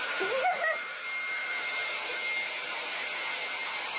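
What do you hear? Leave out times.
A handheld hair dryer running steadily.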